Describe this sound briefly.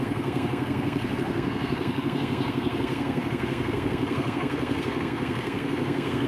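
Small birds chirping in quick, high, rising and falling calls, between two stretches of loud, steady noise with a low hum.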